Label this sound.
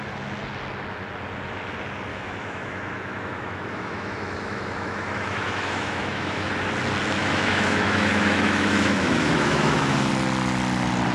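ultralight aircraft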